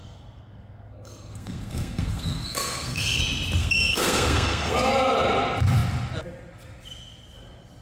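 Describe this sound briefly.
Badminton doubles rally in an echoing hall: rackets striking the shuttlecock and shoes squeaking and thudding on the court floor.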